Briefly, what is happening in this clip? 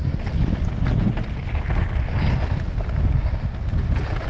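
Wind buffeting the microphone over the rumble and rattle of a mountain bike's tyres and frame running fast down a rutted dirt track. The sound is a continuous, heavy low rushing with small knocks from the bumps.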